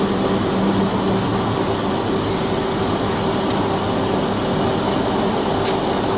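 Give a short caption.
Steady roadside hiss and hum on a police dash-camera recording, with one steady low tone.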